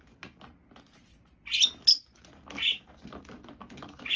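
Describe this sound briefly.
Plastic swing-top waste-bin lid flapping and clattering as a small green parrot pushes and plays with it: a run of light clicks and taps with a dozen or so short, sharp high squeaky notes.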